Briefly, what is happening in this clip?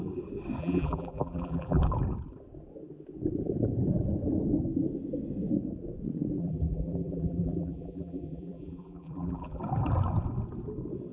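A diver's breathing and exhaled bubbles heard underwater.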